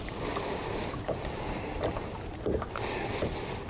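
Water lapping against a bass boat's hull over a steady wash of wind, with a few light knocks about a second apart.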